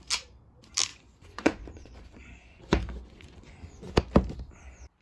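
About six sharp clicks and knocks of hand work on the wiring and fitting of recessed LED ceiling lights: a crimping tool crimping connectors onto the lights' wires, and the round light being pushed up into its hole in the wooden ceiling cladding.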